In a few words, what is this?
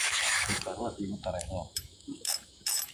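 fishing reel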